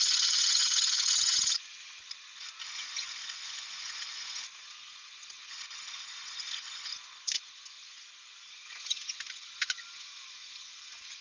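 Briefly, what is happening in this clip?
Hand file rasping across the aluminium-alloy frame of a Beretta 92FS in quick, even strokes, shaving down the backstrap hump.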